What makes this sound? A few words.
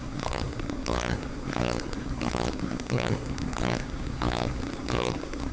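volleyball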